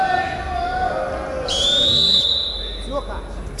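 Referee's whistle: one sharp, high blast of about three-quarters of a second, a bit under two seconds in, halting the wrestling bout.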